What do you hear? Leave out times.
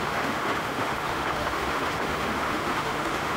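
Steady rain falling.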